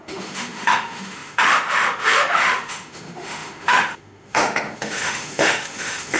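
Steel spoon stirring and scraping chana dal (split Bengal gram) as it roasts in a pan, the dal rustling against the metal in a run of uneven sweeps.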